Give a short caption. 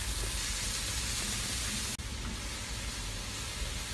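Sliced pork going into hot oil in a wok and sizzling loudly.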